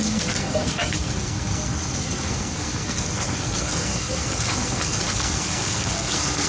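Water sloshing and splashing in a plastic basin as a long-handled bath sponge scrubs a baby monkey sitting in it, with a few sharp clicks about a second in.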